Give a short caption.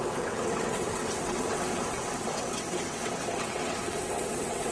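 Z scale model freight train running along the track: a steady rattle and hum of the tiny wheels and locomotive motor on the rails, with a few sharp clicks.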